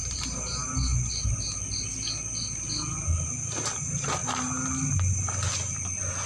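Night insects: a steady high-pitched trill, with a cricket chirping about three times a second that stops about halfway through. A few faint clicks and rustles.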